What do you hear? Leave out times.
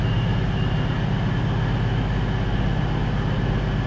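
Diesel train engines running steadily at a station platform, a constant low engine hum.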